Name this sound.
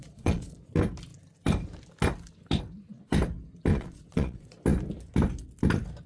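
hammer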